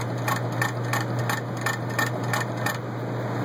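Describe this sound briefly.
1910 Singer 66-1 treadle sewing machine turned by hand at the handwheel, stitching through six layers of denim.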